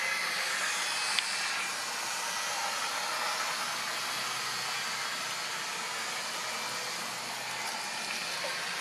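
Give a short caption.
Model railway trains running on the layout: a steady whirr of small electric motors and wheels rolling on the track.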